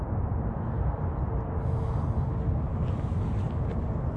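Wind rumbling steadily on the microphone, a low rush with no let-up.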